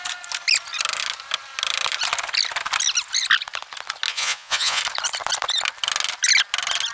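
Rapid knocks and clatter of a hammer and wooden planks on timber formwork, mixed with frequent high squeaks and chirps.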